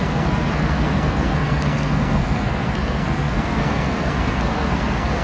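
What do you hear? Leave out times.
Steady road noise of a car driving through a road tunnel, heard from inside the cabin: a low, even rumble of tyres and engine.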